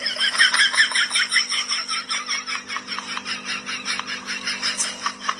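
High-pitched giggling laughter, a rapid unbroken run of even 'ha-ha' pulses at about five a second, over a faint steady hum.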